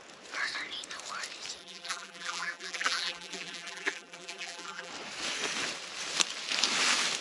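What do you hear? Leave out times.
Hushed whispering.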